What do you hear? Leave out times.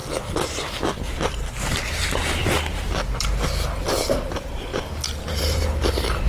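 Close-miked eating by hand: crisp crunches of raw cucumber and wet chewing of rice and curry, with many sharp mouth clicks.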